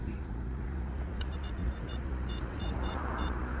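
Short high-pitched beeps from an XP Deus metal detector as its coil is swept over the ground, coming in a scattered run from about one and a half seconds in, over a steady low wind rumble on the microphone.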